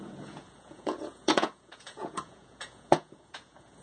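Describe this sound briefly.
Small hard objects handled on a work surface: rustling, with several sharp clicks and knocks.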